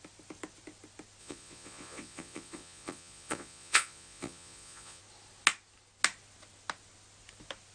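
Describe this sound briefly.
Irregular sharp finger clicks, some single and some in quick pairs, made by a person's hand above the basket to catch the kittens' attention. A faint steady hum runs underneath.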